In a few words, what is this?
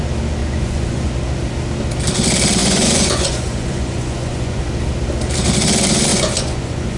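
sewing machine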